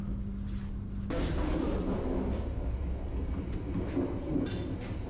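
Inside a moving passenger train: the steady rumble and clatter of wheels on the rails, growing suddenly louder about a second in.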